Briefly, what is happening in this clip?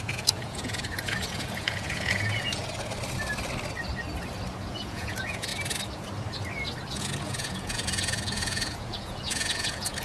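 Carbide scraper blade scratching across the cast-iron deck of a Toyota 1KZ-TE diesel block, scraping the top face clean in uneven strokes.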